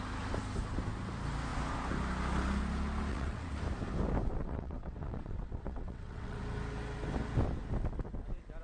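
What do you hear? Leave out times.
Ride in an auto-rickshaw.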